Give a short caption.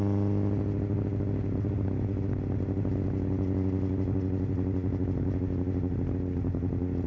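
2001 Yamaha FZS1000 Fazer's inline-four engine under way.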